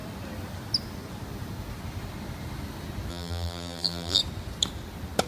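Tennis shoes squeaking briefly on a hard court during a doubles rally: one high squeak about a second in, then a quick run of four near the end, the last one sharper.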